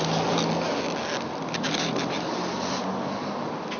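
Paper wrapping of a takeaway fish and chips rustling and crinkling as it is handled, the crinkling strongest near the middle, over a low steady hum.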